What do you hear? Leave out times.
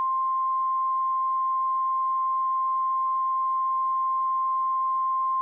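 Steady 1 kHz line-up tone, the reference tone recorded with colour bars at the head of a videotape for setting audio levels. It holds one pitch at a constant level.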